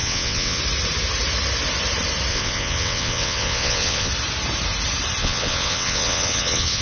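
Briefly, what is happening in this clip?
Water poured into a pot of spice masala frying in hot oil, hissing and sizzling steadily as it hits.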